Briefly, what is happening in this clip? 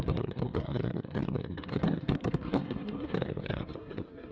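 Wind rushing over an on-board camera's microphone as a cyclocross bike is ridden fast over bumpy grass, with a steady din of irregular rattles and knocks from the rough ground.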